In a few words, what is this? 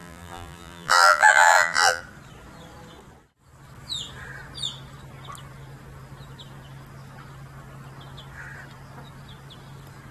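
rooster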